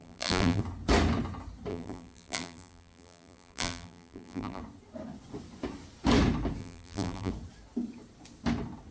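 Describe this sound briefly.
A metal ladle knocking and scraping against a metal cooking pot as noodles are stirred and lifted out, in irregular clanks.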